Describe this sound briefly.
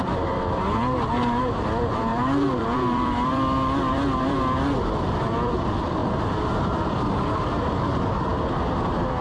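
Lynx RS 600 snowmobile engine running on the move, its pitch rising and falling repeatedly with the throttle.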